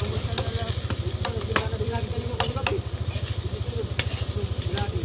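Chicken pieces sizzling in oil in a wok, stirred with a metal spatula that clicks and scrapes against the pan several times.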